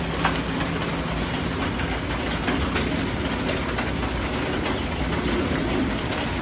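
Steady rain falling outside, with a pigeon cooing low at intervals.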